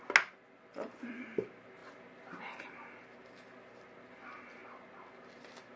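Handling noise on a wooden work board: a sharp click about a third of a second in, then two softer knocks about a second and one and a half seconds in. Faint voices murmur in the background.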